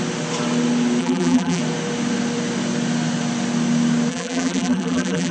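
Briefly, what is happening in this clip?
Steady hum with a few faint clicks.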